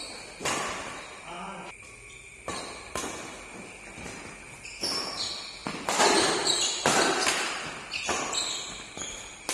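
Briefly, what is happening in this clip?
Doubles badminton rally.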